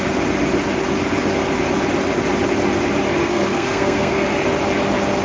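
Hotpoint NSWR843C front-loading washing machine running mid-cycle on a 60°C full wash: a steady mechanical hum with a couple of constant low tones and a faint high whine.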